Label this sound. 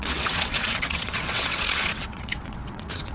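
paper wrapper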